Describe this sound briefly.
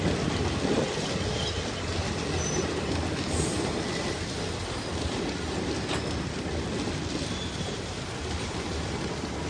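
Indian Railways passenger coaches rolling past close by: a steady rumble of wheels on the rails.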